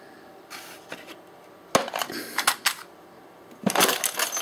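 Toolbox being handled and opened: a sharp click about one and a half seconds in, followed by rattling of the tools and parts inside. Near the end comes a louder clatter as the lid misbehaves.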